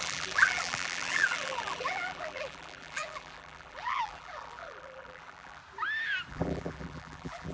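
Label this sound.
children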